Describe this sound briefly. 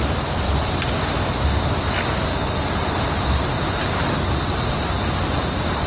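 Insects chirring steadily in a high band, over a constant low rumble of outdoor background noise.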